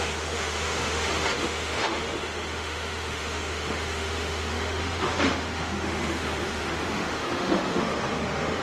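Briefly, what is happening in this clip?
Hydraulic excavators working in broken rock.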